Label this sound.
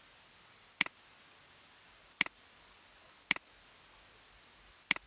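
computer mouse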